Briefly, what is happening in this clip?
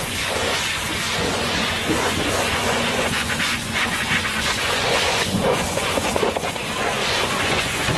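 Pressure-washer wand spraying a high-pressure water jet against a steel flatbed trailer and its spare tyre: a steady hiss with spattering spray.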